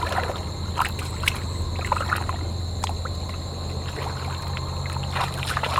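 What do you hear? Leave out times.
Hands sloshing and groping in shallow muddy water.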